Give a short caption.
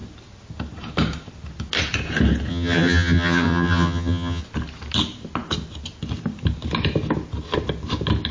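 Metal and wooden parts of an old Peugeot Frères G1 coffee grinder being handled and taken apart: many small clicks, knocks and scrapes.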